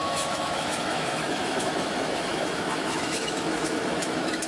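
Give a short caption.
Two CSX EMD diesel locomotives running light past and away, their engine rumble fading steadily. A run of sharp clicks from the wheels on the rails stands out more and more as they recede.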